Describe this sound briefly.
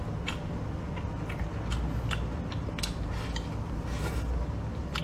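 Eating sounds: wooden chopsticks clicking against a ceramic plate of rice and stir-fry, with chewing, in many short, irregular clicks over a steady low hum.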